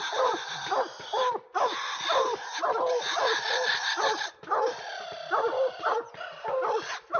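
Coonhounds barking treed at the base of a tree: rapid, overlapping barks, several a second, the steady tree bark that tells the hunters a raccoon is up the tree.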